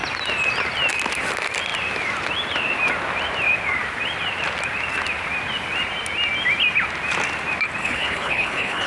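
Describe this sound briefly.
Outdoor ambience: a steady rush with many small birds chirping high and busily, and scattered sharp clicks and crackles of handling.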